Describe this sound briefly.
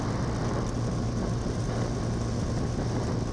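Motorcycle engine running steadily at cruising speed, a constant low drone with no change in pitch, under a continuous rush of wind and road noise.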